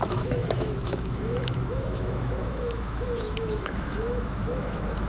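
A pigeon cooing over and over, a run of short low coos about two a second. Faint clicks come from plastic wiring connector parts being handled.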